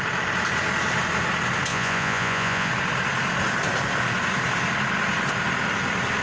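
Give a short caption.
Maxxi Bimo 102 SS crawler combine harvester's engine running steadily as the machine crawls down loading ramps off a truck.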